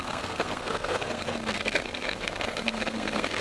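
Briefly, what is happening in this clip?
Austin Mini Cooper racing car's four-cylinder engine running hard, heard from inside the cabin. Its pitch climbs slowly and drops sharply several times at gear changes.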